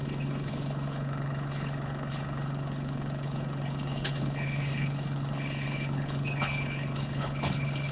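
Bus engine idling, heard inside the saloon as a steady low drone. From about halfway in, a short high beep repeats about once a second.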